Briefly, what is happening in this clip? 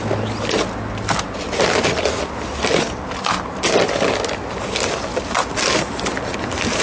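Plastic compost bags crinkling and rustling as a gloved hand digs and scoops potting compost out of them, with irregular sharp crackles and handfuls of compost dropping into a terracotta pot.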